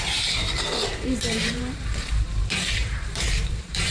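Stirring and scraping with a utensil in a pot of food, in repeated rough strokes about every half second.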